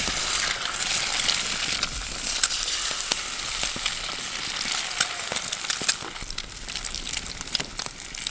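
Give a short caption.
Bacon and eggs sizzling in a frying pan over an open wood fire, with fine crackles and pops throughout.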